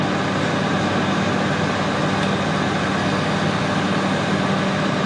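Power Boost 900 microwave oven running, its timer counting down: a steady low hum with an even hiss over it.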